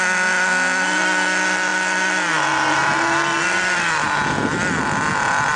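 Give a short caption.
Small SH .18 nitro glow engine of an HSP Camper 1/8 buggy running at idle on a rich break-in setting, a steady buzzing note.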